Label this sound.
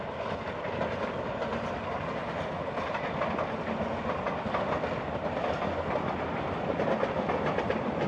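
train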